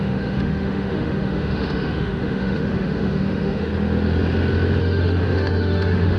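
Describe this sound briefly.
Yamaha automatic scooter's engine running while riding, with wind and road noise over the microphone.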